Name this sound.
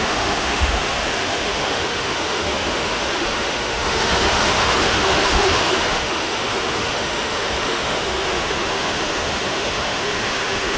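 stream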